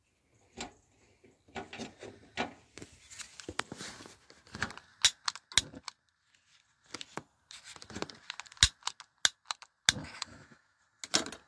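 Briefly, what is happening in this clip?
Irregular sharp clicks and rustling handling noise while a burner on a three-burner gas hob is being lit.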